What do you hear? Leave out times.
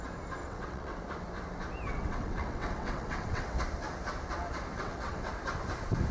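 LNER Peppercorn A1 Pacific steam locomotive 60163 Tornado approaching under steam with a train, its exhaust beats and hiss of steam growing louder, with wheels clicking over the rails.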